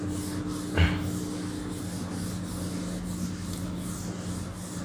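Felt chalkboard duster rubbing across a chalkboard to erase it, a steady scrubbing in repeated strokes, with a single knock about a second in.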